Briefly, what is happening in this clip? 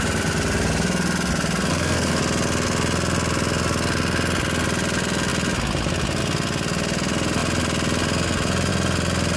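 Modified Honda GX200 single-cylinder engine on a Tillotson TCT carburetor running steadily just after starting, warming up during its first-run tuning.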